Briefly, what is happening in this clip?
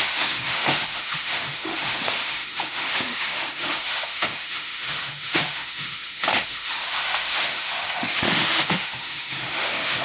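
Plastic bubble wrap being handled and pulled at by hands, crinkling and rustling steadily, with about four sharp snaps along the way.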